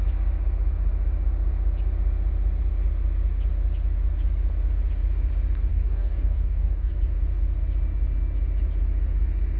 Wenchang Rd., Taitung City - Environmental sounds
Environmental sounds, Noise Station, Birds, Binaural recordings, Zoom H4n+ Soundman OKM II ( SoundMap2014016 -8)